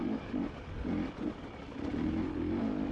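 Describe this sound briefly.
A 2021 KTM 300 XC TPI's two-stroke single-cylinder engine running as the dirt bike is ridden, its pitch rising and falling again and again as the throttle is opened and closed.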